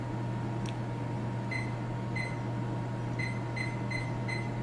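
A series of short, high beeps, about seven of them at uneven spacing, starting a little under two seconds in, over a steady low hum.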